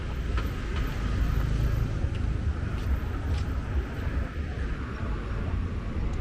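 Road traffic on a busy seafront street: a steady low rumble of passing engines.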